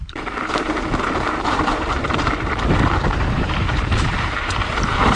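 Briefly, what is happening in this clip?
Mountain bike descending a rocky trail.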